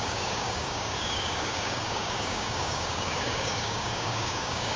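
Steady outdoor background hiss, with a few faint, short high chirps.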